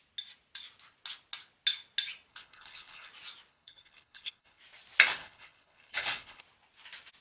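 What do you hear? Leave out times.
Kitchen knife cutting through cabbage leaves onto a wooden cutting board.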